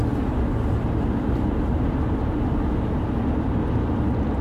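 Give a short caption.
Steady low rumble of road and engine noise inside the cabin of an Infiniti Q50 driving at highway speed.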